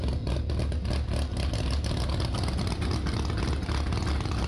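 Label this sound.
drag car engine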